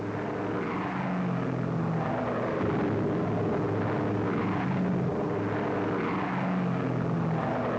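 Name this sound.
airplane engine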